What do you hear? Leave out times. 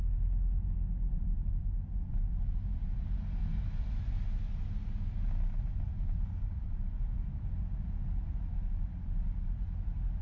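Steady low rumble of a Mitsubishi Pajero driving.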